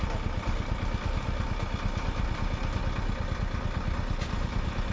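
Motorcycle engine running steadily, a dense low rumble.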